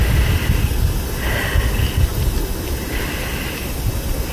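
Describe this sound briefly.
Low wind rumble on the microphone, with a person breathing close to it, about five breaths.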